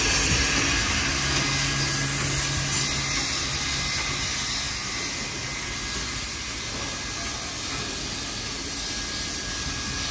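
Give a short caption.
Steam locomotive 3526, a NSW 35 class, hissing steam as it moves off.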